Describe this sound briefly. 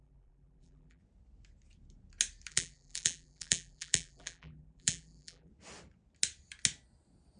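Small handheld butane torch.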